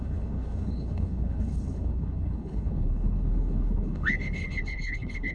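A person whistling: about four seconds in, one note swoops up and is held high and steady with a slight warble, over a low rumble.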